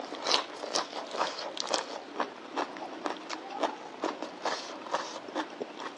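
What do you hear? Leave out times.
Close-miked chewing and crunching of a mouthful of bamboo-shoot salad and fresh lettuce, with many wet crackling mouth clicks.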